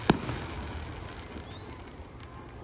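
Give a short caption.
Aerial fireworks bursting overhead.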